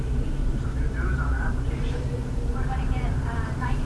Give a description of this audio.
Quiet, carpeted room. Television on in the background. Stereo mic (Audio-Technica, AT-822), recorded via Sony MD (MZ-NF810).